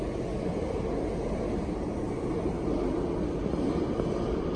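Steady rumble of an MTR West Rail Line electric train running at speed, heard from inside the carriage.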